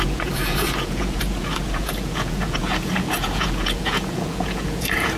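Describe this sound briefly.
A person chewing a mouthful of cheeseburger close to the microphone, with many short wet mouth clicks throughout.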